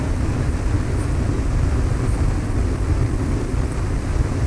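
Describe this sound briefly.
Cessna 152's four-cylinder engine and propeller running steadily, a continuous deep drone heard from inside the aircraft.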